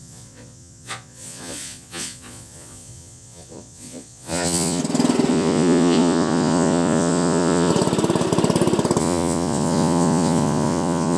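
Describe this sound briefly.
A few knocks.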